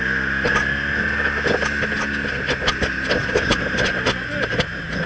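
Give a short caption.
BMW R1200CL motorcycle's boxer-twin engine running under way.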